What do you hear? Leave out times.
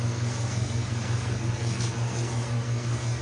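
A steady low mechanical hum with an even pitch and overtones, unchanging throughout, like a kitchen appliance motor running.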